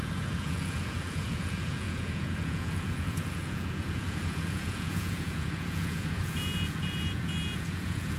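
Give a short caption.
Yanmar YH850 combine harvester running steadily under load while cutting rice, its diesel engine and threshing gear making a low, even drone.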